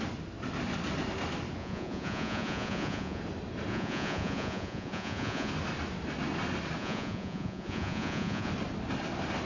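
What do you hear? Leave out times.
Loaded freight cars of a mixed freight train, tank cars and covered hoppers, rolling steadily past close by. The wheels rumble on the rails with a regular clickety-clack.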